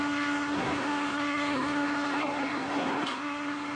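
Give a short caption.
Electric rail transfer cart running with a steady motor hum over general factory noise.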